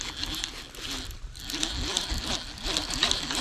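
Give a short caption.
Fishing reel being cranked to bring in a hooked catfish.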